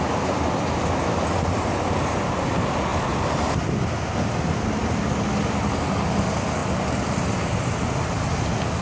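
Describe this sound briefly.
Steady road noise of a car in motion: a constant low rumble of tyres and engine, with other traffic close by.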